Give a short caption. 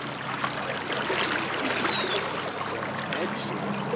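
Steady rushing and trickling of river current.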